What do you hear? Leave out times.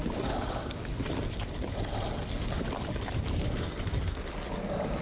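Yedoo Mezeq kick scooter rolling fast along a bumpy dirt trail: its knobbly tyres rumble over the ground, with scattered rattles and knocks from the scooter and wind buffeting the microphone.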